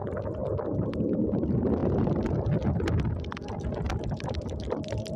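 Motorcycle running steadily through heavy rain on a flooded road: a low engine hum under the rush of wind on the microphone and tyres splashing through water, with many small sharp taps of raindrops striking close by.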